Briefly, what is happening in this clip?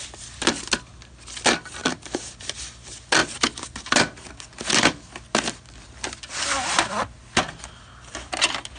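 A VHS cassette and its cardboard sleeve being handled: irregular plastic clicks and knocks.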